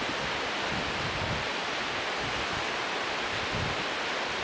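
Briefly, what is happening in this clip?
Rio Grande rapids rushing steadily below the hanging camera.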